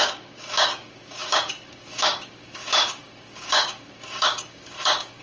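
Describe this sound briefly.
Kitchen knife chopping a red onion on a wooden surface.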